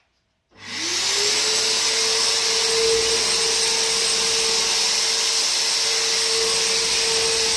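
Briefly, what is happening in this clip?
Handheld electric insecticide fogger (ULV cold fogger) running while spraying.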